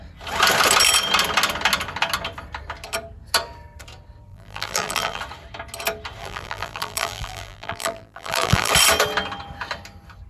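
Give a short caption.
Small 196cc single-cylinder diesel engine being pull-started by its recoil starter, four pulls in a row after its fuel line has been primed.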